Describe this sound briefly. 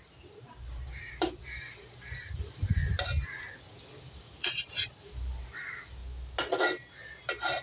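A metal spoon knocking and clicking a dozen or so times, some in quick pairs, while boiled peeled bananas are set down on a paper plate. Soft, dull handling bumps come in between.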